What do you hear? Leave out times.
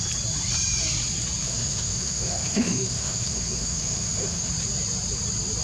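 Steady insect chorus, a continuous high buzz that holds level throughout, over a low steady rumble.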